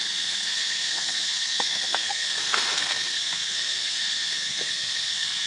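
Steady high-pitched outdoor background hiss, with a few faint short sounds around one and a half to two and a half seconds in.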